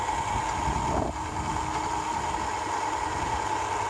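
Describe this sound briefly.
Electric airless paint sprayer's motor and pump running steadily with a constant hum.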